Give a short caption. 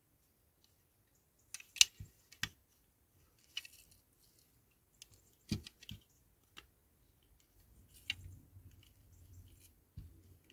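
Scattered small clicks and taps of a diecast toy model and its small parts being handled and fitted together by hand.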